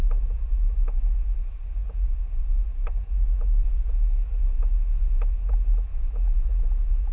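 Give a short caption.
Mercedes-Benz ML350 BlueTec SUV rolling slowly over a dirt and gravel track: a steady low rumble, picked up by a microphone outside on the vehicle, with scattered clicks of stones under the tyres.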